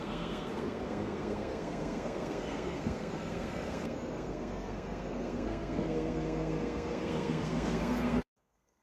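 Road traffic: the steady rumble of motorbikes, scooters and cars passing on a street, cutting off suddenly about eight seconds in.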